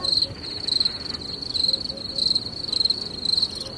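Cricket chirping at night: a high, steady trill that swells in regular pulses about twice a second.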